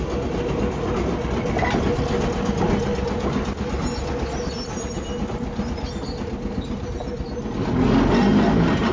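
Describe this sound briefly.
Electric trolley car TMER&L 846 running along the track, its wheels clicking over the rails.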